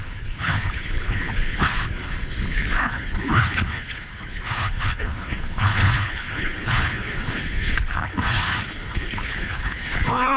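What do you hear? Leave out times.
Water rushing and splashing around a surfboard-mounted action camera as the board skims through breaking whitewater.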